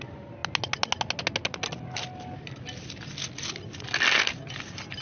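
Knife blade cutting a white slate pencil into thin slices in a quick run of sharp clicks, about ten a second, for just over a second. Then a handful of the brittle slate slices clatters and scrapes across the hard surface as it is scooped up, the loudest part, about three and a half seconds in.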